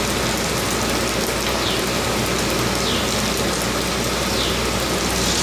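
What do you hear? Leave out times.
Rice-batter-coated stuffed bitter gourds sizzling steadily in hot oil in a kadai.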